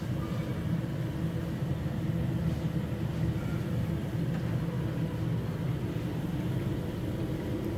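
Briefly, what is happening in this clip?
Steady low mechanical drone of commercial kitchen ventilation or machinery.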